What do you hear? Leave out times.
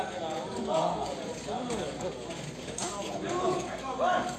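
Several people talking and calling out over one another, with a few sharp hollow knocks of a sepak takraw ball being kicked.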